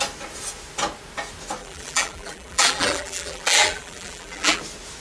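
Irregular light clicks and knocks of a Camp Chef Rainier camp stove being handled, metal parts and lid worked by hand, with louder clacks from about one and a half seconds in and the loudest at the very end as the lid is swung shut.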